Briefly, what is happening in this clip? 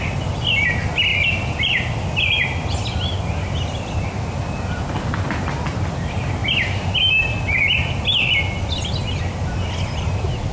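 Wild turkeys gobbling in several bursts.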